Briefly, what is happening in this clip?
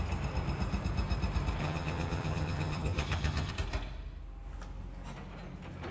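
Construction-site hammering: a percussive power tool pounding in rapid, even strokes.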